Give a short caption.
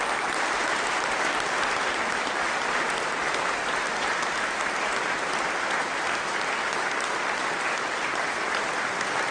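Audience applause in a large hall.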